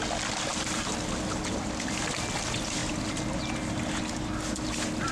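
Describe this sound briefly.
Shallow pond water sloshing, with a few short splashes, over a steady low hum.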